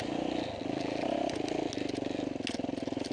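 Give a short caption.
Riding noise from a bike on a wet, muddy clay trail: a continuous rush that swells and fades several times, with many sharp clicks and rattles as it goes over the ground.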